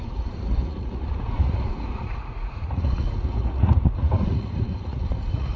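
Heavy wind rumble buffeting the microphone over surf washing in around the angler's legs, with a single sharp click about four seconds in.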